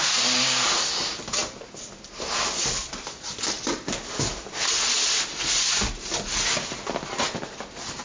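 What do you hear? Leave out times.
Cardboard shipping box and foam packing blocks being handled as a 3D printer is unpacked: irregular rustling and scraping of cardboard and foam, with a few sharp knocks.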